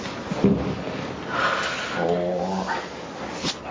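A woman's pained groan with a breathy exhale, held steady and then rising in pitch into a whimper, from deep pressure being worked into her thigh. There is a sharp click near the end.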